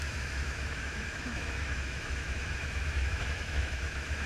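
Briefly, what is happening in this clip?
Yamaha Fazer 250 single-cylinder motorcycle cruising on a wet road: a steady, muffled rumble of engine, wind and tyre hiss, heard through the camera's waterproof housing.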